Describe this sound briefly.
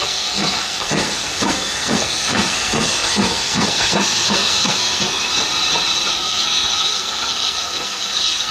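BR Standard Class 4MT 2-6-4 tank engine working under steam.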